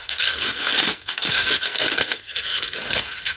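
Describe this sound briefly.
Scissors cutting through a sheet of EVA foam, trimming the excess flush with the edge of a round foam cake base: a run of short, sharp snips one after another.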